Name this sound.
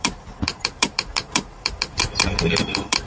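computer clicks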